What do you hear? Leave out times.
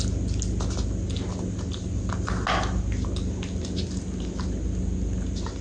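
An American Akita puppy faintly licking and gnawing an ice cube: scattered small wet clicks.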